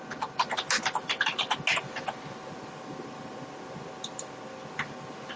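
Computer keyboard being typed on in a quick run of faint key clicks for about two seconds, followed by a few single clicks.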